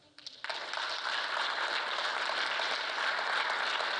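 Audience applauding at the end of a talk. The clapping starts about half a second in and holds steady.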